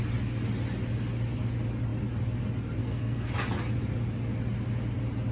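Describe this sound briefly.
A steady low mechanical hum.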